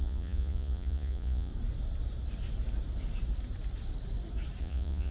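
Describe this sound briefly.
Steady chorus of crickets trilling in the grass, a fast pulsing high-pitched buzz that holds throughout. A low rumble runs underneath.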